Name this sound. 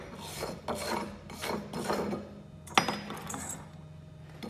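metal scraping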